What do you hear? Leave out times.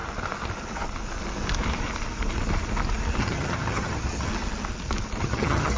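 Bird Aeris 145 full-suspension mountain bike riding down a trail: a steady rush of tyre noise with constant small rattles and clicks from the bike over the ground, under a low wind rumble on the helmet-mounted GoPro's microphone.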